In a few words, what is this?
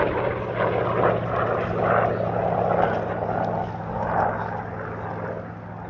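propeller aircraft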